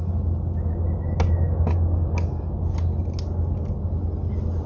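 A series of sharp clicks and taps, about six over two seconds, from handling an old Coleman lantern, over a steady low hum.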